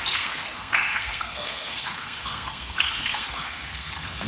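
Water trickling and splashing, an uneven running-water hiss that fades out at the end.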